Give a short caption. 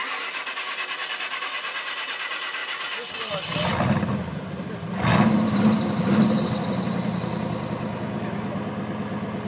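Modified Jeep Wrangler's engine running steadily.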